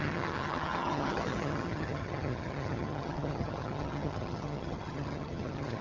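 Road bike tyres rolling on asphalt, a steady rushing hum mixed with wind buffeting the microphone, a little louder about a second in.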